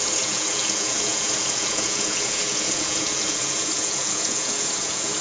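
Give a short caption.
Kitchen faucet running a thin stream into a stainless steel sink: a steady hiss of falling water.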